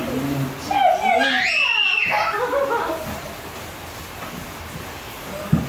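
Children's voices squealing and calling out during play, with a long high-pitched squeal about a second in, then quieter for the last few seconds.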